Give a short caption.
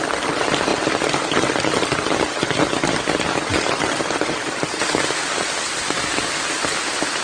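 Steady rain falling, with occasional louder individual drops close by.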